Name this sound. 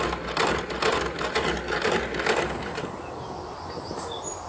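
songbird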